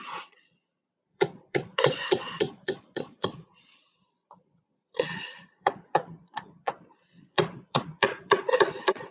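Claw hammer tapping small nails through thin wooden studs into a plate: two runs of quick, light taps, the second longer.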